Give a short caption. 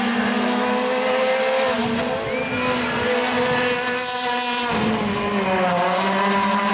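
Hatchback rally car's engine revving hard on a tarmac stage, its pitch climbing and dropping again and again with throttle and gear changes.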